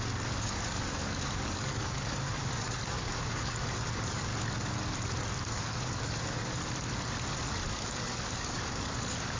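Small garden pond waterfall splashing steadily, with a low steady hum underneath.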